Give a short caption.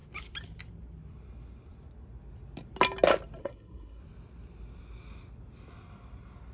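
Short-handled sledgehammer striking wooden and plastic splitting wedges driven into a hickory log to rive it open: a series of sharp, irregularly spaced blows.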